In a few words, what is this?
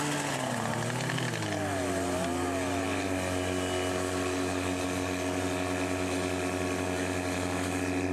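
fire pump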